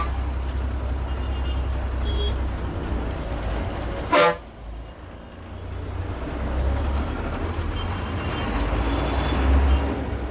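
Bus traffic: a bus engine running close by with a low rumble, a horn blast cutting off just as it begins and a short, loud horn toot about four seconds in. The engine noise briefly drops after the toot and grows again near the end.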